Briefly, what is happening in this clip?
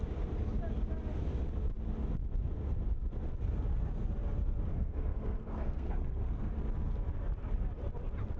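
Strong wind buffeting the microphone on the open deck of a moving ferry: a loud, steady low rumble.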